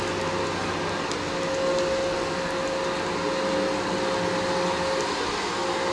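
A steady mechanical whir with one constant hum running through it.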